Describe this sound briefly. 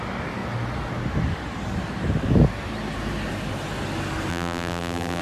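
Road traffic on a nearby street, with wind buffeting the microphone in a few low thumps.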